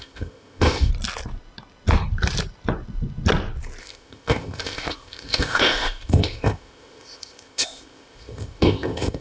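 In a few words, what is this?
slime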